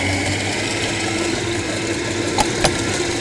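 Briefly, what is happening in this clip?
Kenwood stand mixer's motor starting up and running with its balloon whisk beating warmed egg whites and sugar into meringue.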